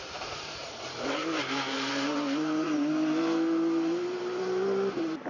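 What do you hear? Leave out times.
Race-prepared Ford Escort Mk2 hillclimb car driven flat out, its engine climbing in pitch as it accelerates. The sound jumps abruptly where separate passes are cut together.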